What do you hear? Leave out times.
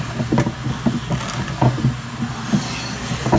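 Hand-cranked drum carder turning with a rhythmic clicking clatter as wool is drawn onto its drums.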